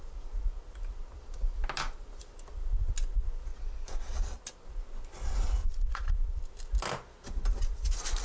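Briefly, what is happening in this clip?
Handling sounds at a desk: small cut wooden pieces clicking and tapping against each other and on the wooden tabletop, as scattered single taps.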